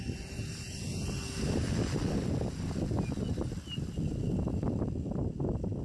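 Radio-controlled model helicopter hovering low, its rotor whirring with a faint steady high whine, under a loud low rush of air on the microphone that grows louder about one and a half seconds in.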